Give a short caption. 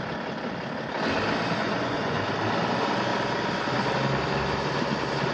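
The Cummins N14 inline-six diesel of a 1999 Peterbilt 379 truck tractor running as the tractor drives slowly. The engine note rises and falls with the throttle.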